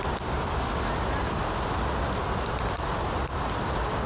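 Eurasian red squirrel gnawing and cracking pine-nut shells with its teeth: a scattering of short, sharp clicks near the start and again in the second half. A steady low rumble runs underneath.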